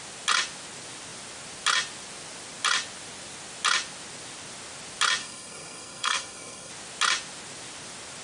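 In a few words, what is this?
ticking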